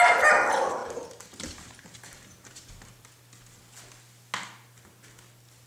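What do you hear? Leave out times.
Alaskan Klee Kai 'talking' in excitement over food: a run of short whines and yips.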